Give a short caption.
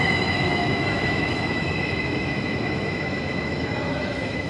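SBB regional electric train at the platform giving a steady high-pitched squeal made of several tones over a rumbling noise, slowly fading.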